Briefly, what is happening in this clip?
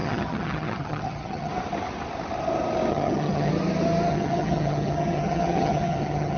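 Petrol rental go-kart engine heard from the driver's seat, revving up along the straights and dropping in pitch when lifting off for the corners, over and over through the lap.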